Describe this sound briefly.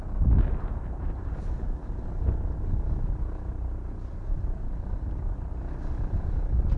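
Steady low rumble of a small fishing boat's engine running.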